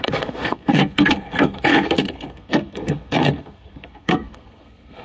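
Knocks and clatter of handling in an excavator cab, with a sharp click of the ignition key about four seconds in. Near the end the engine's starter begins to crank.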